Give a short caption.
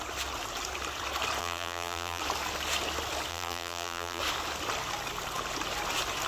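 A dense school of fish thrashing and splashing at the water's surface in a feeding frenzy: a steady churning splash made of many small slaps.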